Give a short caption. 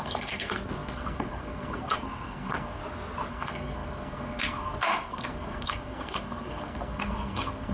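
Close-miked mouth sounds of a person eating balut and crispy fried chicken skin: chewing and biting, with scattered sharp crunches.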